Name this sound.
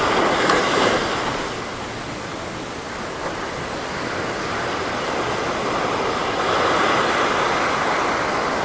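surf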